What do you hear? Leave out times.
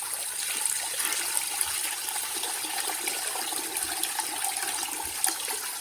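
A vintage toilet flushing: after a quiet moment, water gushes into the bowl in irregular surges.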